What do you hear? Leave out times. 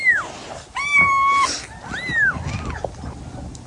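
Newborn kitten mewing.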